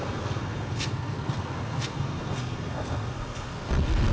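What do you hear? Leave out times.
Steady low outdoor rumble, typical of distant road traffic, with a few faint clicks.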